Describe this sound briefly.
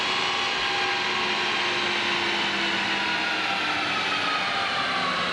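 2022 Honda Civic Si's 1.5-litre turbocharged four-cylinder at full throttle on a chassis dyno, fitted with a Spoon Sports drop-in intake filter and running a Hondata FlashPro CARB tune.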